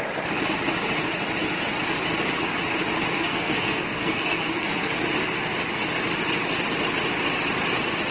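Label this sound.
corn sheller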